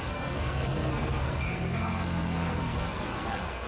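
A car's engine running close by, a low rumble that swells for a couple of seconds and then eases off, under the murmur of people talking.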